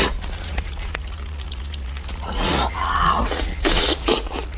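Close-miked eating sounds: a short breath of blowing on hot braised meat at the start, then wet, sticky biting and chewing of the meat on the bone, with small smacking clicks from about four seconds in. A steady low electrical hum lies underneath.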